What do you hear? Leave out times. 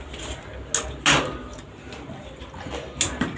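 Eating sounds of two people having steamed pork momos: soft chewing and mouth noises, with scattered sharp clicks.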